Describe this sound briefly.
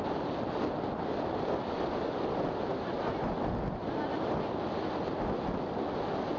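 Steady, loud wind rush buffeting the microphone of a camera riding on a moving motor scooter, with the road noise of the ride blended underneath.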